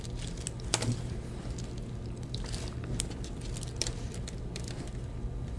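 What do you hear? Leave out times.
Plastic spiral wrap and wires being handled and wound around a wire bundle.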